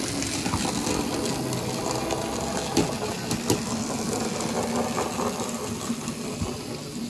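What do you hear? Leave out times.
009 narrow-gauge model steam locomotive running along the track.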